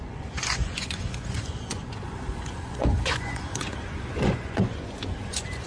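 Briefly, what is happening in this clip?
Keys jangling in hand while a Toyota Camry's doors are handled: scattered clicks and knocks.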